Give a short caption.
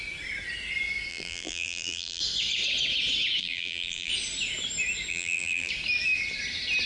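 Forest birdsong: several birds singing at once, a dense mix of high chirps and trills that swells and eases in waves.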